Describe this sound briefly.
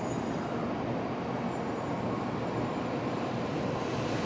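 Shinkansen bullet train running slowly past a station platform.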